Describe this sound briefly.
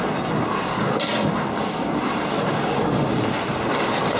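A large cardboard shipping box being slid and turned on a wooden tabletop and its lid opened: cardboard scraping on wood, with scattered knocks and rustles.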